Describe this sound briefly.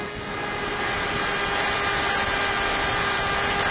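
Electric motor and propeller of a Tek Sumo flying wing, heard from its onboard camera, spinning up quickly to a steady high whine that holds for the rest of the flight.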